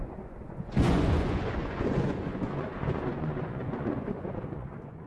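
Thunder: a steady rumbling hiss, then a sharp, loud crack about half a second in, followed by a long rolling rumble that slowly fades.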